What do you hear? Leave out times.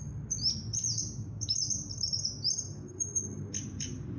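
Chestnut-capped thrush (anis kembang) singing in full voice: a long, unbroken run of rapid, varied high-pitched twittering phrases with hardly a pause.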